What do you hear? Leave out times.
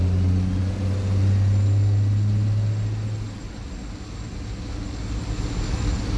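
Cab-interior drone of a 12-valve Cummins straight-six diesel pulling the truck along at road speed. It grows louder and rises slightly in pitch.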